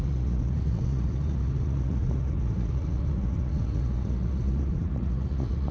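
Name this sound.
car interior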